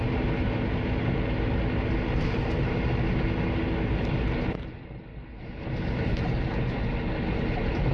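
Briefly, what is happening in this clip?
Cabin noise inside a Volvo B9R coach with Caetano Levante body: its rear-mounted six-cylinder diesel running with a steady rumble of road noise as the coach travels.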